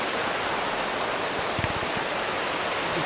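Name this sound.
river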